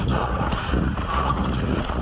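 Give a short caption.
Wind rushing over the camera microphone as a mountain bike is ridden fast down a dirt trail, with a steady stream of irregular knocks and rattles from the tyres and bike over rough ground.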